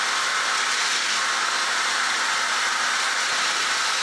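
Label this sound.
power tool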